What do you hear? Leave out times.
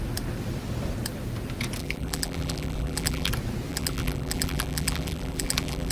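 Typing on a computer keyboard in irregular runs of clicks, over a steady low room hum.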